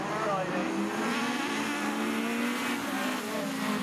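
Several single-seater autograss race cars racing on a dirt track, their engines revving hard, with several engine notes gliding up and down in pitch together.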